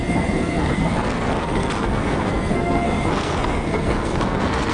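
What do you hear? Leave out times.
Wind rushing over the microphone with the steady running noise of a moving Indian suburban electric train, heard from aboard.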